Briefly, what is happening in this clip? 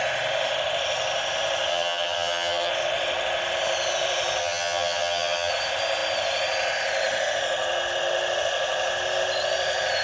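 Huina RC excavator's motors whining steadily while its boom, arm and bucket dig into a dirt slope. The whine changes a few times as different movements start and stop.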